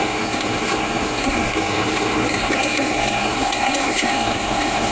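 Metal-turning lathe running with its three-jaw chuck spinning: a steady machine hum with a few light ticks about two to four seconds in.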